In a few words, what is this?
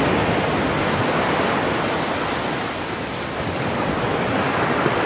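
ocean waves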